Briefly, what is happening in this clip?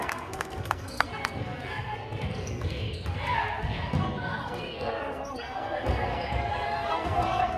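A basketball dribbled on a hardwood gym floor, with players' and spectators' voices echoing in the hall.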